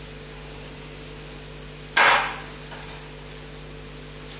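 A single sharp knock on the wooden chopping board about two seconds in, over a faint steady hum.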